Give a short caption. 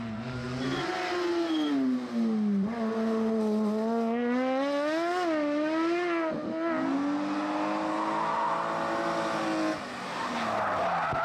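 Racing car engines revving hard in turn as hillclimb cars are driven through tight bends, pitch climbing and dropping repeatedly with gear changes and lifts off the throttle, with tyre squeal. The cars are a modern rally car, an older BMW coupe and a single-seat kart-cross buggy.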